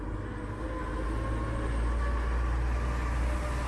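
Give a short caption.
A motor vehicle's engine running close by on the street.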